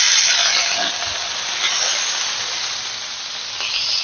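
Lemon juice hitting a hot Blackstone flat-top griddle around searing salmon fillets: a burst of hissing sizzle that is loudest at the start and fades away over a few seconds as the juice steams off.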